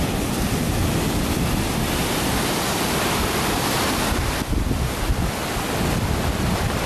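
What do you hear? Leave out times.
Bono tidal bore on the Kampar River surging upstream and spilling over the riverbank.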